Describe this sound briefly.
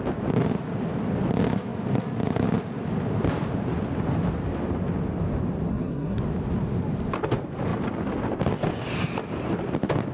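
Daytime fireworks.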